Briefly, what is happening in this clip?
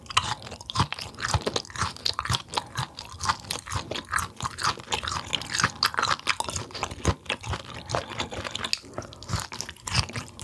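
Close-miked chewing of firm grilled mullet gizzard: dense, irregular crunching bites that go on without a break.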